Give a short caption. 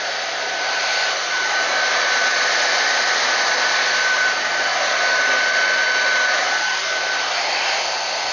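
Electric heat gun blowing hot air onto a heat-shrink molded boot to shrink it onto the cable.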